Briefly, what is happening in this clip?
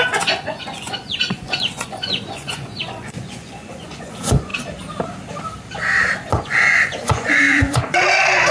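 Chickens clucking, with short repeated calls throughout and a few sharp knocks.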